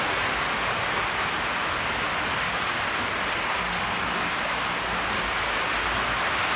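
HO scale model trains running on a layout: a steady rushing noise of wheels rolling on the track and small motors whirring.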